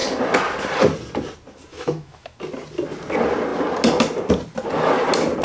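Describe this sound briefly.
Wooden drawer boxes on metal side-mounted soft-close drawer slides, slid out and pushed back in several times: a rolling, sliding rattle from the telescoping slides.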